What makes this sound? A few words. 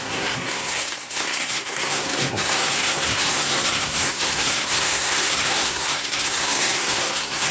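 plastic wrapping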